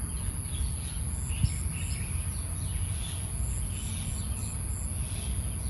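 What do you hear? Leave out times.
Outdoor ambience: scattered bird chirps and a steady high-pitched insect drone with short repeated high pips, over a low rumble.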